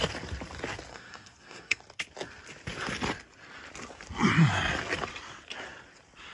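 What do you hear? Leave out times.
Footsteps on loose rock: stones clattering and knocking irregularly underfoot, with dry brush scraping past and hard breathing.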